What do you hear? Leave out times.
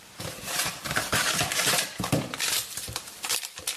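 Plastic food packaging and a foil sachet crinkling in irregular bursts as they are handled.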